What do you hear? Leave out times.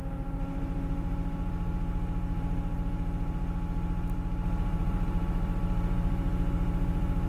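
1995 Nissan Skyline GT-R R33 V-Spec's twin-turbo RB26DETT straight-six, fitted with Nismo turbos and an HKS front pipe, held at a steady engine speed of about 4,000 rpm with the car standing still.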